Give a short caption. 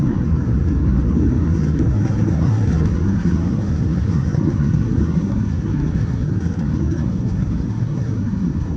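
Boeing 737 jet engines and deep rumble heard from inside the cabin over the wing as the airliner rolls on the ground.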